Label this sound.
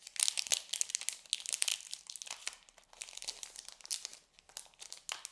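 plastic packaging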